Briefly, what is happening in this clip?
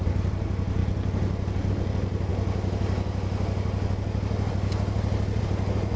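Steady low engine drone and running rumble of a 1/8-scale SOO Line F7A ride-on locomotive pulling the train.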